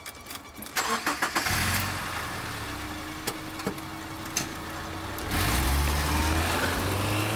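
A car engine is cranked with a quick stutter of starter clicks about a second in, catches and runs steadily, then is revved up about halfway through, its pitch rising before holding.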